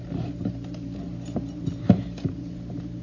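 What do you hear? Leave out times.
Small paper hearts handled and pressed onto a spiral notebook's cover.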